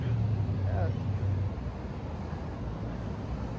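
City street traffic noise, with a vehicle engine's low hum that fades out about halfway through.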